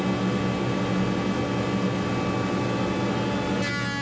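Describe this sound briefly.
Woodworking jointer and dust collector running with a steady, loud machine hum.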